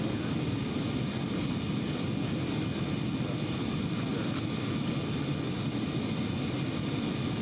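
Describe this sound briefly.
Steady cabin roar of a Boeing 777-200 descending on approach, heard from a window seat inside the cabin: the twin-engine jet's engine and airflow noise, deep and even, with a faint steady whine on top.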